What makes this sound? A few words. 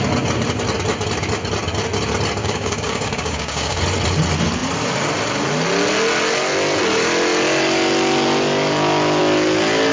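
race car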